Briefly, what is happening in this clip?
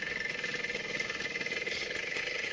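Trial motorcycle engine running at low speed over rough ground.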